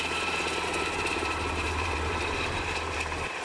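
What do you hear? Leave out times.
UH-60 Black Hawk helicopter flying low past, its rotor and turbine engines making a loud, steady noise.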